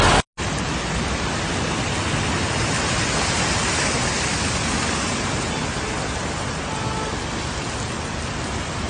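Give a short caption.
Heavy rain falling on a paved street, a loud steady hiss.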